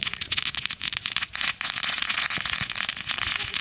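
A firework going off with one sharp crack at the start, then a dense, rapid run of crackling that goes on without a break.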